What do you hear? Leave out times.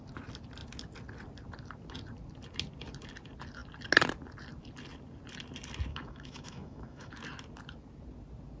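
A cat crunching dry kibble: clusters of short, crisp crunches.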